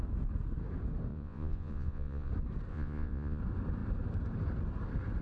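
Yamaha Serow's single-cylinder engine running as the motorcycle rides slowly along a dirt track, largely buried under a steady low rumble of wind on the handlebar camera's microphone.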